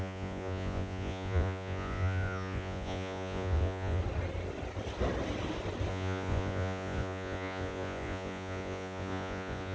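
Wind buffeting the microphone over choppy water splashing and lapping, with a faint short chirp about two seconds in.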